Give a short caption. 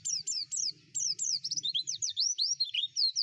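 White-eye (pleci) singing a fast, unbroken warble of rapid high chirps and down-slurred whistles.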